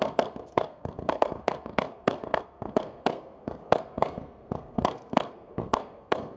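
Consumer firework cake firing: a rapid string of sharp bangs as shots launch and burst, about three or four a second, each with a brief echo.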